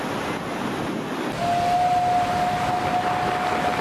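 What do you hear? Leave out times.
Ocean surf and wind, a steady rushing noise.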